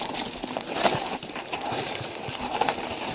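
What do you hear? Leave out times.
Mountain bike rolling down a rocky dirt trail: tyres crunching over stones and gravel, with irregular knocks and rattles from the bike.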